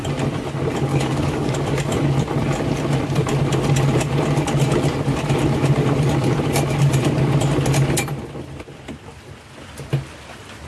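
Homemade bucket honey extractor spinning honeycomb frames in its PVC-pipe cage: a steady mechanical whirr with rattling, which stops about eight seconds in as the spin ends.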